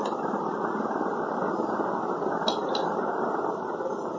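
Steady machine whirr, like a small motor running continuously, with a few faint clicks about two and a half seconds in, three seconds in and near the end.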